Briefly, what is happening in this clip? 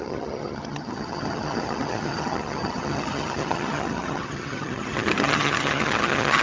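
Wind rushing over the microphone along with engine and road noise from a moving motorcycle.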